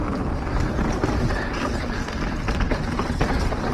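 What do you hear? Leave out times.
Mountain bike riding down a dirt trail: tyres rolling over packed and loose soil, with frequent knocks and rattles from the bike over bumps, and the noise rising and falling with speed.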